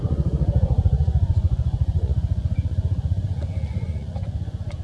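A small engine running with a steady, fast low throb. It grows a little louder about a second in and eases off toward the end.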